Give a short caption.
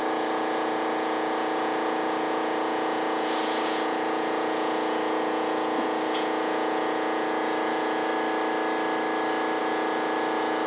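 Spray gun hissing in short bursts.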